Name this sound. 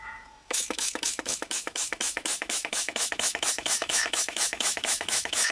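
spray bottle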